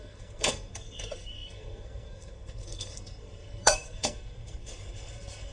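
Wire whisk stirring thick rice batter in a stainless steel bowl: quick light ticking of the wires on the metal, with a sharp clink about half a second in and two more about four seconds in. Hot water is being whisked in a little at a time so the batter does not form lumps.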